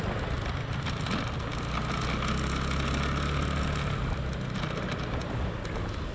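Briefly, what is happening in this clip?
Motorcycle engine running under way, with wind and road noise on the microphone.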